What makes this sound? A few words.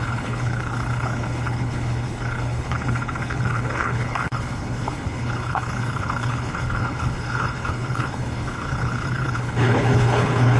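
hum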